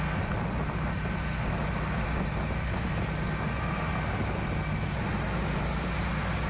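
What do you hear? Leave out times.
John Deere 8430 tractor's six-cylinder turbodiesel engine running steadily as the tractor drives along the road.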